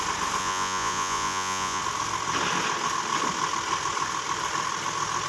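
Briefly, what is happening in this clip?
Red farm tractor's diesel engine running steadily at idle, with a steady high whine over the engine noise.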